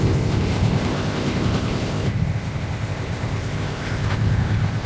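Steady rushing background noise with a low hum, and clear plastic packaging rustled by hand about four seconds in.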